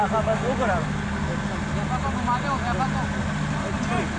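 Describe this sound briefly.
Distant, indistinct voices of cricket players on the field over a steady low engine hum.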